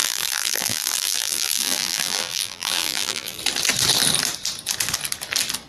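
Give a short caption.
Clear plastic packaging sleeve crinkling and rustling in repeated bursts as it is handled and cut open with scissors.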